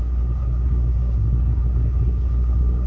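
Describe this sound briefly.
Steady low rumble of an idling truck engine, unchanging throughout, with a faint steady high whine over it.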